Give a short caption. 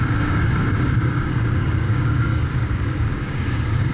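Motorcycle engine running while under way, a steady low rumble whose note rises and eases several times.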